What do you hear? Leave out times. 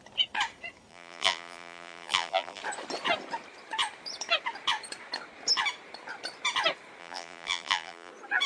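A flock of Eurasian coots calling: many short calls overlapping in quick succession.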